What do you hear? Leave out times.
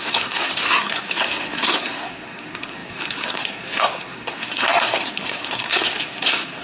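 Plastic zip-top bag crinkling and rustling as it is handled, with irregular sharp crackles and clicks coming in clusters.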